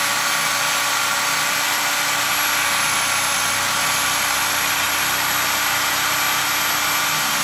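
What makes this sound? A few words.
electric drill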